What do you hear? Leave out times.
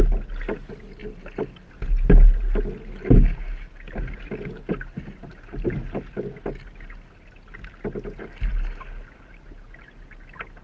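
Paddle strokes on a Pelican Quest 100 kayak.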